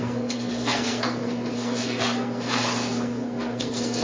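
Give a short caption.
Vegetable peeler scraping strips off a boiled jicama in many short, irregular strokes, over a steady low hum.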